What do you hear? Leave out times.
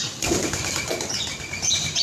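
Feral rock pigeons in a feeding flock, their wings flapping in short irregular bursts as birds jostle, hop and take off, with a few short high chirps.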